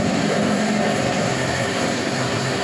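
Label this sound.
jigsaw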